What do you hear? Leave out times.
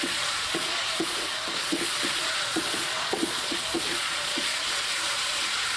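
Ground chili paste and sliced shallots frying in oil in an aluminium wok, sizzling steadily. A wooden spatula stirs and scrapes the pan in quick repeated strokes. The paste is being sautéed until fragrant.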